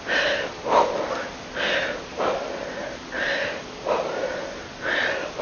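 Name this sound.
breathing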